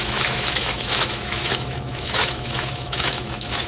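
Artificial eucalyptus garland's plastic leaves rustling and crinkling faintly as the vine is handled and pulled out, with scattered small ticks.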